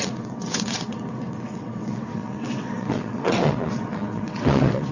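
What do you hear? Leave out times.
Toy packaging of card and plastic being handled and opened: light crinkling and small clicks.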